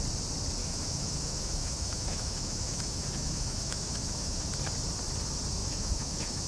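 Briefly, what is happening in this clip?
Cicadas singing in a steady, unbroken high-pitched chorus.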